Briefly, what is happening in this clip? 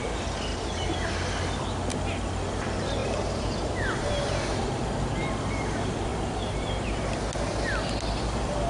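Outdoor ambience of birds chirping in short falling calls.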